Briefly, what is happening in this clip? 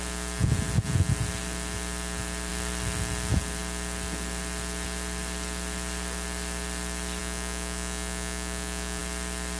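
Steady electrical mains hum with a stack of evenly spaced tones.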